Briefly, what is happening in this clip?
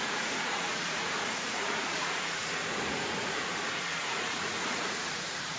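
High-pressure wash wand spraying cold rinse water onto a box trailer's side panels: a steady hiss of spray.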